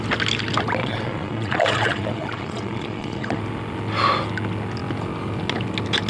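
Water lapping and sloshing against a kayak hull in short swishes, with scattered small clicks and knocks over a low steady hum.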